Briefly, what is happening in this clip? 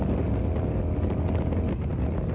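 Harley-Davidson motorcycle engine running at highway speed, heard from on the bike with heavy wind noise on the microphone.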